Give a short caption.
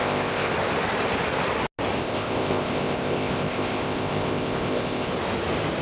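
A rocky mountain stream rushing and splashing over boulders: a loud, steady rush of water.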